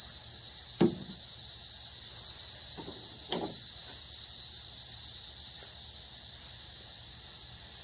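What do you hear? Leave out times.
A steady, high-pitched chorus of insects that swells and eases, with a few faint clicks and light knocks.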